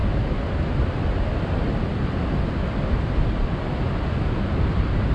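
Strong wind buffeting the microphone: a steady rush of noise with a heavy low rumble and no break.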